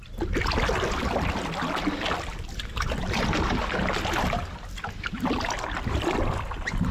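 Wooden canoe paddle working the lake water: irregular splashes and drips as the strokes go in and out, with water lapping at the canoe's hull.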